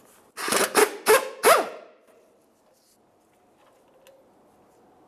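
Handheld power tool run in four short bursts about a second in, loosening the 13 mm bolts of a sway bar bracket, its motor pitch rising and falling with each pull of the trigger.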